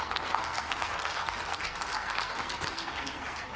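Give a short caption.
Audience applauding.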